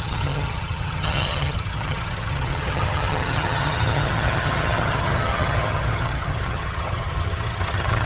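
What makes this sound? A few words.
tractor engine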